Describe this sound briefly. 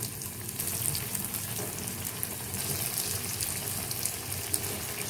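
Breadcrumb-coated banana cutlets shallow-frying in hot oil in a pan: a steady sizzle with small scattered crackles.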